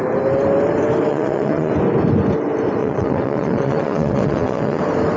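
Electric motor of a modified Razor electric dirt bike whining under way, its pitch rising slightly over the first second and then holding steady. Wind buffets the microphone in two louder gusts, about two and four seconds in.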